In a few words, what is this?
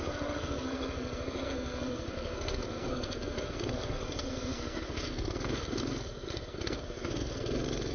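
mini bike engine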